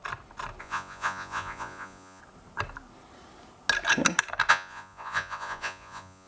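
Quick small clicks and taps of metal parts being handled as a hoverboard's hub-motor axle, its clamp block and hex bolts are set into the aluminium frame by hand. There is a dense run of clicks about halfway through.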